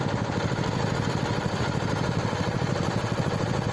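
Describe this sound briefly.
Two small single-cylinder air-cooled petrol engines running together at a steady speed: a new Lifan 8 hp KP230 and a 7 hp Brait engine in a homemade mini tractor.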